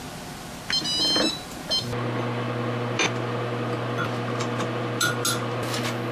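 Samsung The Plate induction cooktop's touch controls beeping in a short run of tones, then the cooktop settling into a steady low hum as it starts heating a pot of water. A sharp click about three seconds in, and two lighter clicks near the end as metal tongs set dumplings into a ceramic steamer bowl.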